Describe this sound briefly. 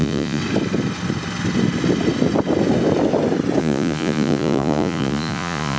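John Deere LX175 riding lawn tractor's engine running steadily as the tractor drives across the grass.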